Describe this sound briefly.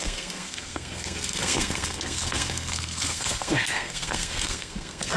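Mountain bike being ridden down a rough dirt woodland trail: the bike rattles and clicks over the ground with steady tyre rumble.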